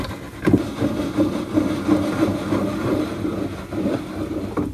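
Vise on a Warco 5-inch metal bandsaw being wound shut by its hand crank: the screw turns steadily for about four seconds, between a knock at the start and another near the end.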